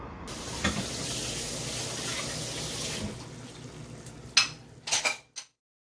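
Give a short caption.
Mussels sizzling in a pan.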